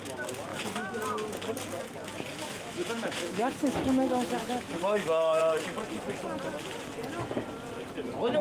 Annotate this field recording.
St-Omer, Marché du samedi matin - les marchands de fleurs (Tulipes...)